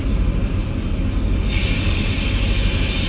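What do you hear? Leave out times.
Steady low rumble of background noise with a hiss on top.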